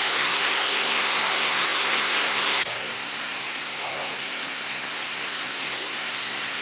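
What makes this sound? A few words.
waterfall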